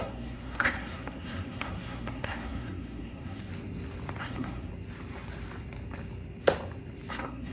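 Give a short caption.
A spoon stirring ground meat and cooked rice in a plastic mixing bowl: soft scraping and squishing, broken by a few sharp knocks of the spoon or the rice dish against the bowl.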